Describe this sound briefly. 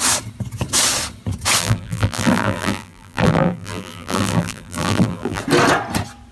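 Black plastic oil drain pan handled and lifted off a concrete floor.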